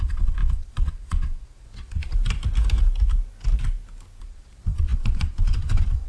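Typing on a computer keyboard: several quick runs of keystrokes with short pauses between them.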